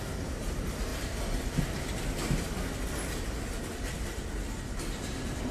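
Bangladesh Railway intercity passenger coaches rolling slowly past along the platform: a steady low rumble of the running train, with a few scattered wheel clacks over the rail joints.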